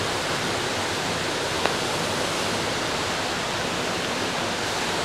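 Steady, even rushing of water, with one faint click about two seconds in.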